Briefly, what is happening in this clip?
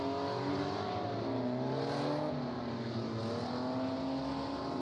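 Several demolition-derby car engines running and revving at once, their pitch rising and falling continuously as the cars accelerate and brake, with sharp knocks now and then.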